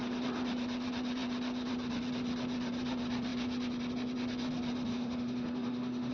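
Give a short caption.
Sanding of cured body filler on a car's rear quarter panel: a steady, even sanding noise with a constant low hum beneath it.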